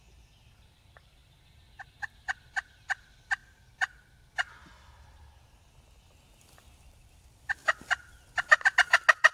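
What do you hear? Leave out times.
Turkey call worked aggressively, imitating a hen.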